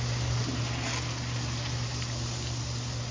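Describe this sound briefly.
Hot oil in a cast iron pan sizzling and bubbling steadily as sweet potato fries deep-fry in it.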